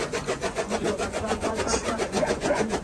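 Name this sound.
chaff cutter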